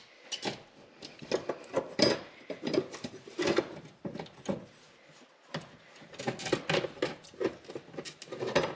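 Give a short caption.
Light clicks, knocks and rubbing of metal and plastic parts being handled as the fuel pump and sender module is seated in the fuel tank and its O-ring and locking ring are set in place.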